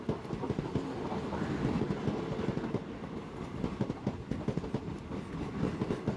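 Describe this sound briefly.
An Indian Railways WDG4D diesel locomotive passing at speed.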